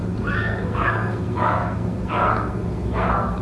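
A Shih Tzu giving five short, raspy whimpers, a little under a second apart, over a steady low room hum.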